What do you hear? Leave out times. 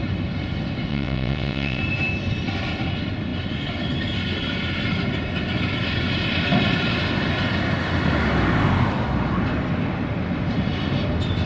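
Double-deck car-carrier freight wagons rolling past: a steady rumble of steel wheels on rail, with faint high squealing tones from the wheels.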